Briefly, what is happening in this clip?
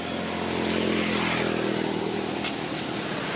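A motor vehicle driving past.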